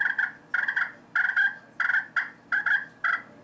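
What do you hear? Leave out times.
Slate side of an Empire Game Calls Rapid Fire friction pot call, worked with a wooden striker to imitate a hen turkey.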